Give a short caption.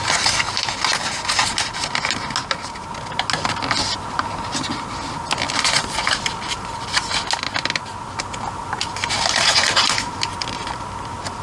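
Origami paper being folded and creased by hand: irregular rustling and crinkling, with short scratchy strokes as creases are pressed flat.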